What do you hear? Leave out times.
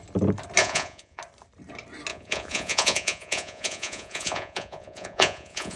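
Steel trailer safety chains and hitch hardware clinking and rattling as they are unhooked and handled, a busy run of metallic clinks and clanks.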